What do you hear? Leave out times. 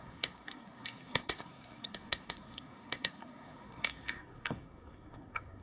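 A metal whisk and utensil stirring thick batter and chicken in a glass bowl, clinking against the glass in many sharp, irregular taps.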